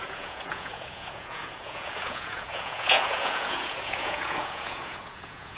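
Steady sloshing and splashing of water as elephants drink and wade at a waterhole, with one sharp click about halfway through.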